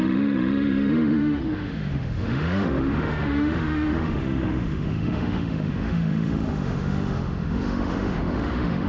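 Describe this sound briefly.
Motocross bike engine heard from the rider's helmet camera, revving up and dropping back over and over as the bike is ridden around a dirt track.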